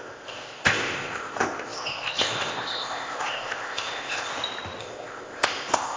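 Table tennis rally: the celluloid ball clicking sharply off bats and table in quick succession, starting about half a second in, with three loud hits about five and a half seconds in.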